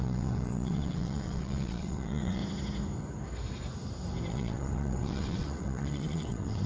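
Crickets trilling in short bursts over a steady low hum.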